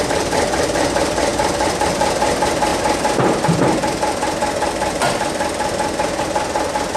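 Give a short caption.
Truck diesel engine idling steadily with the ignition key already switched off, a fault in which the engine won't shut down from the key. A few sharp metallic clunks come as the cab is tilted forward.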